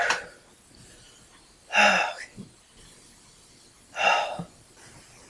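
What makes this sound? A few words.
human voice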